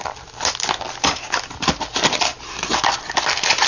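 Small cardboard box handled and torn open by hand: a string of sharp taps and scrapes, with tearing and crinkling of the packaging growing denser near the end.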